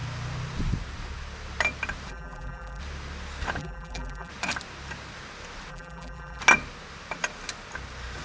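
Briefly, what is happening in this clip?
Scattered sharp metallic clicks and clacks of a hub nut tool and ratchet working the outer locking nut on a Toyota 4Runner's front wheel-bearing spindle.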